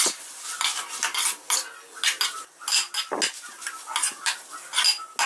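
Metal spatula clinking and scraping against a metal kadai as spaghetti, vegetables and chicken are tossed and mixed, in a string of irregular clicks and scrapes.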